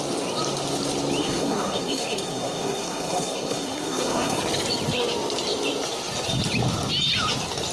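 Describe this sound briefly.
Songbirds calling around a birdbath: many short, high chirps and call notes scattered throughout.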